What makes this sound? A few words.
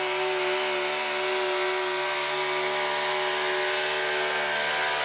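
truck engine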